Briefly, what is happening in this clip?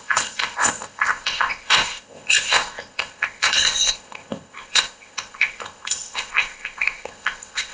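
Close-miked chewing of a mouthful of rice and cooked vegetables: a steady run of small wet mouth clicks and crackles. Now and then a metal spoon scoops against the ceramic bowl.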